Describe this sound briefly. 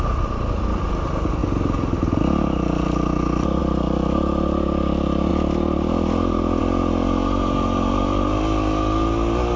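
Yamaha WR450F's single-cylinder four-stroke engine pulling along a dirt track, its revs rising and falling again and again with throttle and gear changes.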